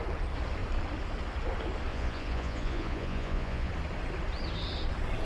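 Steady rushing of a shallow creek spilling over many tiny waterfalls.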